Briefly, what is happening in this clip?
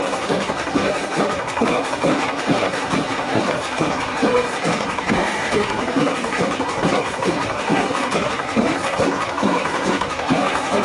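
A vertical three-cylinder stationary engine running steadily.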